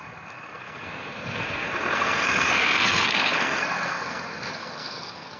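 A motor vehicle driving past on the road, its engine and tyre noise growing louder to a peak about two and a half seconds in and then fading away.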